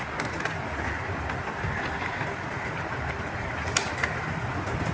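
Steady background noise, a low rumble with hiss, broken by a few sharp clicks about four seconds in.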